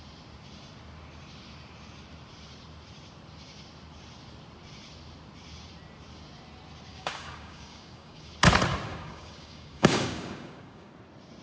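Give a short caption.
Aerial fireworks bursting.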